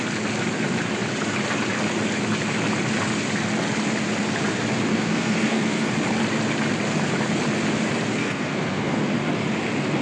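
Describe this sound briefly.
Steady industrial noise with a low hum from a blast furnace being tapped, its molten iron running through channels into ladles.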